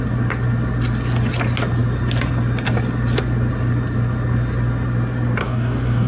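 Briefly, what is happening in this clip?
Steady low hum of room tone.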